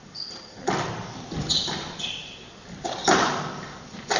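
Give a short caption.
Squash rally heard from the stands of a large hall.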